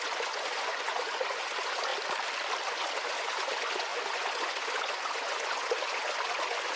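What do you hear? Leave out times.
Small woodland stream splashing down a short rocky cascade: a steady, even rush of water with little deep rumble.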